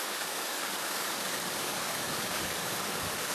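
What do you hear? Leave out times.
Small waterfall cascading over rocks into a lake: a steady rush of falling water.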